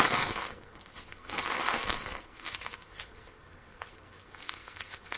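Small plastic bag of square diamond-painting beads crinkling as it is handled, louder in the first second and again around two seconds in, then only faint rustles and ticks.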